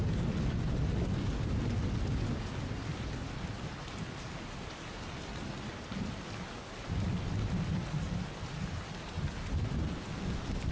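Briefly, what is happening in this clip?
Heavy rain falling steadily, with low rumbles of thunder swelling and fading several times.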